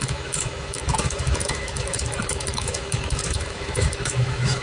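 Typing on a computer keyboard: a quick, irregular run of key clicks, with one sharper click about four seconds in and a low thump just before the end.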